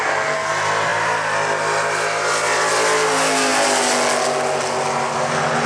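Drag-racing pickup truck launching off the starting line at full throttle and running down the strip, the engine loud throughout. Its pitch falls over the second half as the truck passes and pulls away.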